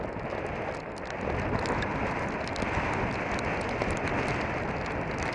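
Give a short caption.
Heavy wind buffeting the microphone of a helmet camera on a mountain bike descending a wet, muddy trail in a storm, with many small clicks and rattles from the bike over the rough ground.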